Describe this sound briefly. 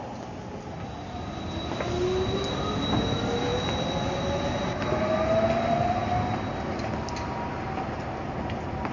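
Hiroden 5000-series Green Mover low-floor tram running on street track: a steady rumble of wheels on rail with an electric motor whine that falls in pitch as it passes.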